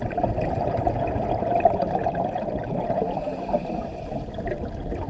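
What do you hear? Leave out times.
Underwater sound heard through a camera's waterproof housing.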